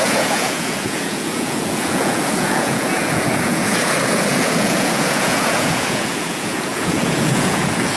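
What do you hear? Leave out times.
Ocean surf breaking and washing up a sandy beach, swelling and easing in waves, with wind buffeting the microphone.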